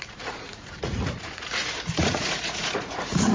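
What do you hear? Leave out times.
Cardboard box and plastic packaging rustling, with a few sharp knocks, as a bagged PTZ camera is slid out of its box by hand.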